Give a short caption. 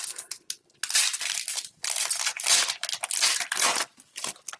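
Upper Deck Series 2 hockey card pack wrapper crinkling and tearing as it is opened, with cards handled.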